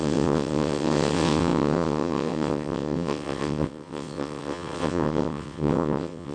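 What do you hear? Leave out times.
Passenger train running along the track, its wheels clattering over the rails, heard from the open side of a carriage.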